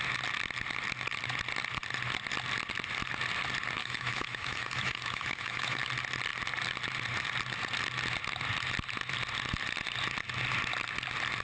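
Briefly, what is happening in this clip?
A car driving steadily in heavy tropical-storm rain, heard from a camera mounted on its hood: a constant rush of wind, tyre spray and rain, with a low engine hum underneath and many small rain ticks against the camera.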